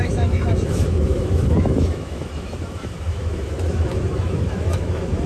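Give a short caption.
Busy street ambience: a steady low engine-like rumble from traffic, with voices and a few sharp clicks.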